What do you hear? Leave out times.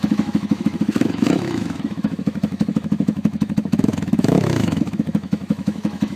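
Stomp Z140 pit bike's 140cc single-cylinder four-stroke engine running at a steady idle.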